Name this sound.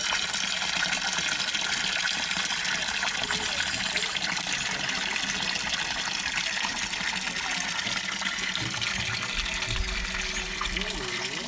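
water spout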